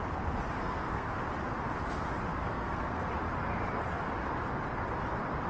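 Steady outdoor city background noise: an even low rumble with a hiss over it, like distant traffic.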